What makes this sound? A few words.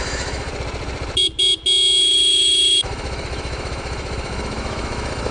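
vehicle horn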